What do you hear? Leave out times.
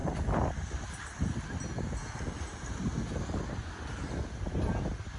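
Footsteps in soft sand and wind buffeting the microphone, uneven thumps and gusts, with indistinct voices in the background.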